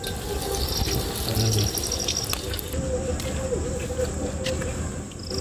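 Hot oil sizzling and bubbling as a breaded vegetable roll deep-fries, a steady hiss. Crickets chirp in short pulsed trills over it, three times.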